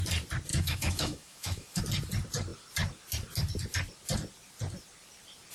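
Typing on a computer keyboard: a quick run of keystrokes for about a second and a half, then keys struck singly or a few at a time with short pauses between.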